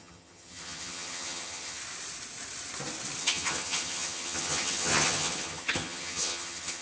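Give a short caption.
Stringy aluminium lathe swarf rustling and crackling as gloved hands scoop it up and drop it into a cardboard box.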